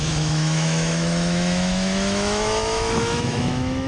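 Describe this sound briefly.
Yamaha R1 RN12's 998 cc inline-four engine running hard around a race track, its pitch sliding down through corners and climbing out of them, with a sudden jump at each gear change, several times over. Steady wind rush sits under the engine.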